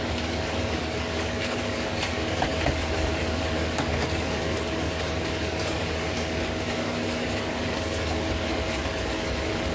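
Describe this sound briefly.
Electric fan running steadily at full blast, a constant hum with a few sharp clicks over it from a small screwdriver undoing the screws on the underside of a plastic laptop case.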